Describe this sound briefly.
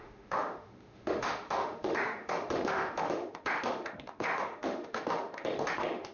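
A small group of people clapping.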